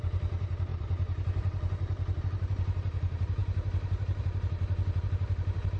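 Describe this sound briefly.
2019 Suzuki GSX250R's 248 cc parallel-twin engine idling steadily.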